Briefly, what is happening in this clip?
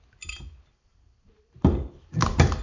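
Rotor of a single-phase electric motor being pulled out of its stator: a light knock.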